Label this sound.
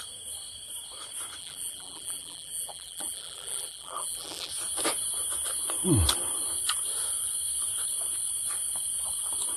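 insects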